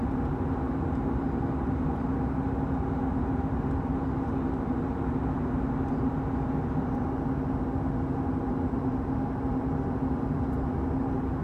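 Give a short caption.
Steady drone of an airliner cabin in flight.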